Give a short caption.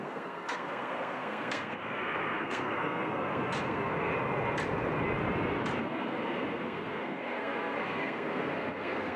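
Jet airliner on final approach passing low.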